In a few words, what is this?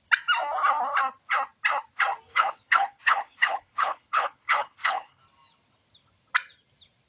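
turkey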